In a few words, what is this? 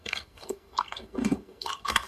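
ice chewing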